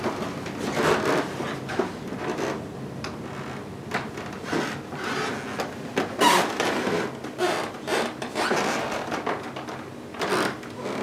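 Handling noise from a handheld camera being carried through rooms: irregular rustling and rubbing, with a few soft knocks.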